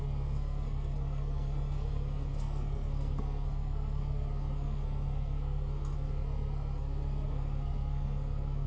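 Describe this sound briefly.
A Citybus bus's engine drones steadily with no change in pitch, and a few faint ticks sound over it.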